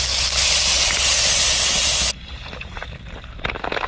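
Loud sizzling hiss as water hits hot vegetables in a cast-iron Dutch oven over a campfire, cutting off sharply a little over two seconds in. Near the end, water from a plastic bottle pours and splashes into the liquid in the pot.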